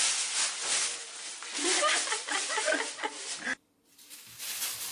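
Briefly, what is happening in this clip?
Thin plastic bags crinkling and rustling as cats scramble about in them, in three stretches.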